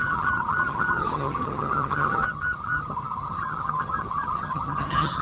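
Zebra doves (perkutut) cooing: a dense, continuous run of short rising-and-falling notes that overlap one another, with a brief hiss about five seconds in.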